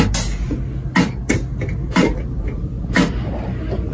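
A count-in on drumsticks: sharp wooden clicks about a second apart, setting the tempo before the drum kit comes in.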